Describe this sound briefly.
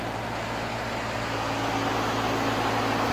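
Aire-Flo heat pump outdoor unit running in cooling mode: a steady low hum with the rush of its condenser fan, shifting somewhat in level and tone.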